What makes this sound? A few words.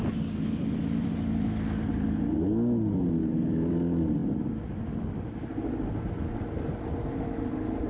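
sea lion, jet ski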